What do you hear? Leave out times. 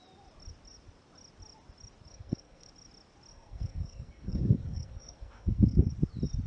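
Insects chirping in a steady, high, pulsing trill, with wind buffeting the microphone in repeated low gusts.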